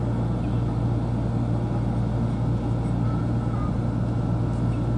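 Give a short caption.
A steady low mechanical hum over a constant background rush.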